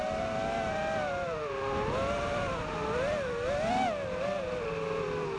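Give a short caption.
FPV quadcopter's motors and propellers whining, heard from the onboard camera.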